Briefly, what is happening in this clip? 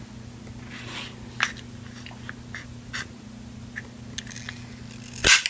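Knipex self-adjusting insulation stripper snapping shut and springing open as it strips 10-gauge wire.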